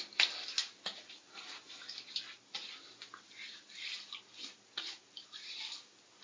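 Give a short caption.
Soft rubbing of hands on a freshly shaved face as Thayer's witch hazel is applied after the shave.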